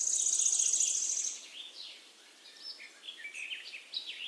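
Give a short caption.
A chorus of songbirds chirping and singing, many short quick notes and trills overlapping, with a high buzzy trill that swells up and fades away several times.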